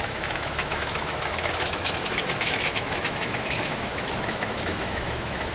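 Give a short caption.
G-scale model freight cars rolling past on garden-railway track.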